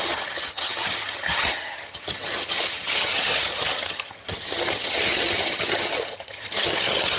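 Wrapping paper around a new handbag being unfolded by hand, crinkling and rustling in several bursts.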